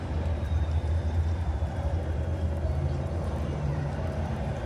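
Steady rain falling, an even hiss over a deep, steady hum.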